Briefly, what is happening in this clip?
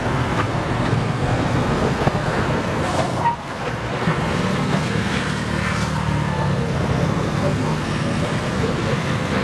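Street traffic of motorbikes and cars running past, with car horns honking.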